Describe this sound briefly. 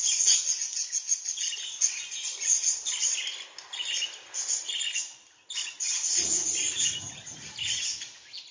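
Budgerigars chattering without a break, a busy warbling stream of chirps and squawks.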